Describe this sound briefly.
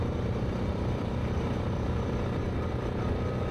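ATV engine running steadily at road speed.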